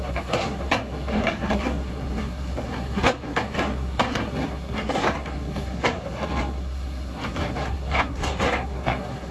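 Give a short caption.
Kobelco SK140 excavator's diesel engine running with a steady low hum while the boom and arm are worked. Frequent irregular clattering knocks sound over it.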